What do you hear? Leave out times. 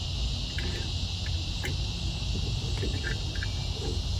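Steady insect chorus, an even high-pitched hiss, with a few faint clicks from the clamp and wooden arm being handled.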